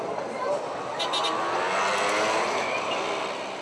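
Street-market crowd chatter, many voices at once, with a car driving past close by. Its engine note swells to a peak around the middle and then fades.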